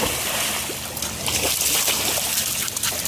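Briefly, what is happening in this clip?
A person jumping into the sea.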